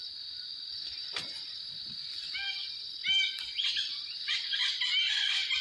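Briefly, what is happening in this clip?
A steady, high-pitched insect drone.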